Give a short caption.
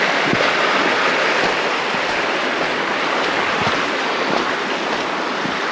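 Steady rushing of a river rapid, a constant even roar of water, with a few sharp clicks scattered through it.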